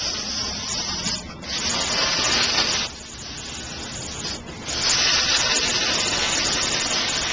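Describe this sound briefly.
Hypertherm Powermax380 plasma torch on a homemade CNC table cutting metal: a loud, steady hissing rush of the plasma arc and its cutting air.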